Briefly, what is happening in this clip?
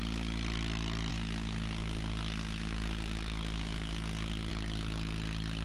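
Swaraj 855 FE tractor's three-cylinder diesel engine running loud and steady under heavy load as it drags two harrows through the soil, its pitch holding constant.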